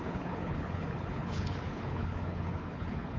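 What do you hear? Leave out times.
Yellow subway work train running through an underground station: a loud, steady rumble of wheels and running gear on the rails.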